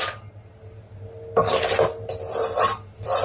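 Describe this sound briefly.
Metal spoon scraping and clinking against a stainless steel pot as chocolate cookie dough is scooped out, in irregular bunches of short scrapes and knocks.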